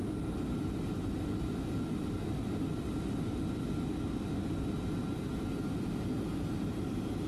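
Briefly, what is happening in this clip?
Steady in-cabin drone of a Boeing 757-200 on approach, its Rolls-Royce RB211 turbofans and the airflow heard as a low rumble, with faint steady high-pitched whines over it.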